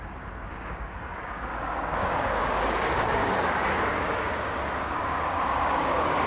By main gates at Purcell School
16 August, 10:07